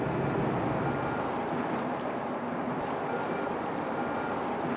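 Steady rush of river water churning around a small tugboat, with the boat's engine running underneath.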